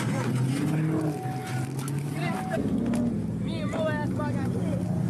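Car engine running and revving, its low pitch stepping up and down, with people talking and shouting over it.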